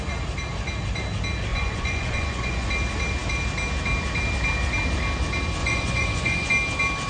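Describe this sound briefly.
Diesel locomotive pulling slowly into a station, its engine rumbling low while its bell rings steadily.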